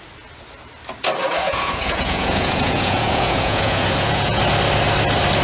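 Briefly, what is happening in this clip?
A few light clicks.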